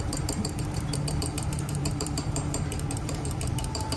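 Raw egg being beaten with metal chopsticks in a small ceramic dish: the chopsticks click rapidly against the dish, several strokes a second, starting a moment in.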